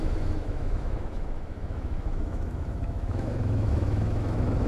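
Motorcycle engine running with wind rumble while riding. The bike slows, and about three seconds in a steadier engine note comes up as it picks up speed again.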